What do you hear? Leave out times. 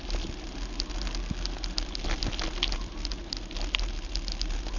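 Mountain bike tyres crunching and crackling over a dirt and gravel lane, picked up by a camera on a tripod taped to the handlebars, with constant small rattling clicks and a low rumble of vibration and wind.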